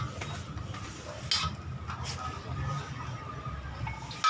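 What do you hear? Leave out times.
Long steel spatula scraping and knocking against a steel wok as fried rice is stirred and scooped, about five sharp metal clanks that ring briefly.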